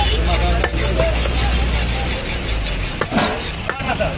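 Meat cleaver chopping goat meat on a thick wooden chopping block: a handful of sharp knocks at uneven intervals, over a steady low background hum.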